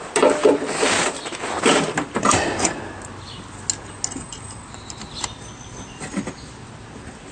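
Metal clicks and clanks of pliers gripping and working the caster-wheel lock lever and cable on a Honda HRZ216 mower, several sharp knocks in the first three seconds, then only a few faint ticks. The cable won't move in or out, which the owner thinks means it has seized.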